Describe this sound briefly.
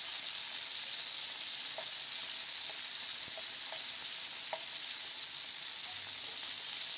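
Freshwater prawns shallow-frying in mustard oil in a nonstick pan: a steady sizzle with a few faint ticks scattered through it, as a wooden spatula turns the prawns.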